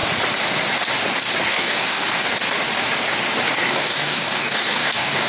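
Thunderstorm rain falling steadily, an even hiss with scattered sharp ticks of drops striking close by.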